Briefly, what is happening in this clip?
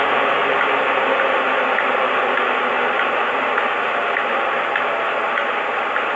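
Model HST's DCC sound decoder playing through its speaker.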